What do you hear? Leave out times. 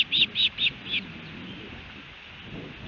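Adult female osprey giving her alarm call.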